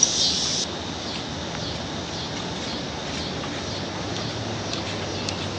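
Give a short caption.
Outdoor summer ambience carried by a chorus of insects.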